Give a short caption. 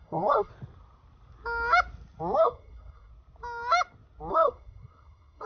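Goose call blown by hand.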